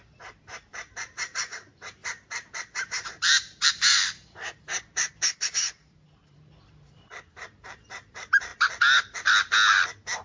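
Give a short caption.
Chinese francolin (đa đa) calls, male and female, as used for a trapping lure.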